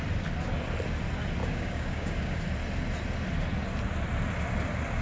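Steady low rumble of fire apparatus diesel engines running at the scene.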